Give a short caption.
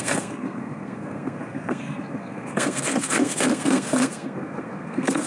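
Stiff-bristled push broom scrubbing wet, soapy denim jeans laid on a flat panel, in quick back-and-forth strokes.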